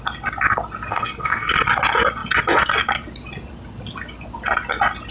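Spaghetti being stirred in a pot of boiling water with a plastic slotted spoon: irregular splashing and bubbling with light taps of the spoon against the pot. There is a brief pause just past the middle.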